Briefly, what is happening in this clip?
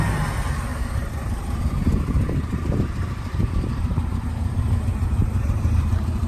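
1983 Alfa Romeo Spider Veloce's 2.0-litre twin-cam four-cylinder engine idling steadily on its own, foot off the gas, as it warms after a cold start.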